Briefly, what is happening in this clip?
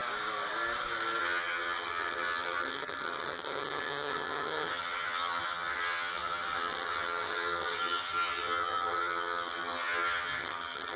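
Small Fichtel & Sachs two-stroke moped engine heard from on board, revving up again and again.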